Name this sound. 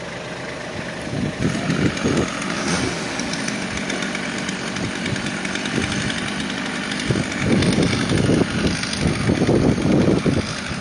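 tractor engine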